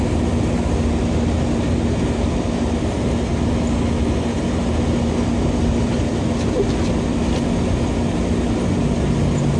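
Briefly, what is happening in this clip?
Steady cabin noise of a car driving on a snow-covered road: a continuous drone of tyres and engine with a constant low hum.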